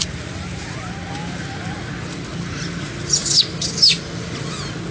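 Two short, high-pitched squeals from a baby macaque at play, each falling in pitch, about half a second apart a little past the middle, over a steady low hum.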